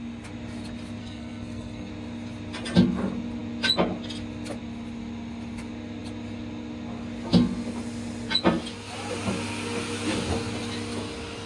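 TIG welding stainless steel sheet: a steady electrical hum from the welding set, broken by two pairs of sharp crackling snaps about a second apart as the arc is struck and stopped for tack welds along the seam.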